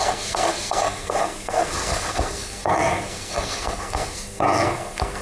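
Chef's knife slicing shiitake mushrooms on a wooden cutting board: a quick, even run of light knife taps on the board, about four or five a second. Two louder knocks follow, about two and a half seconds in and again near the end.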